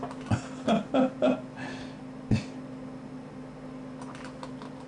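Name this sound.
human throat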